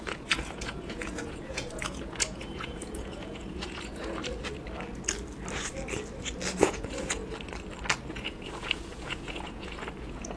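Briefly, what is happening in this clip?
A person eating close to the microphone: steady chewing with many irregular sharp mouth clicks and crunchy bites, a few of them louder than the rest.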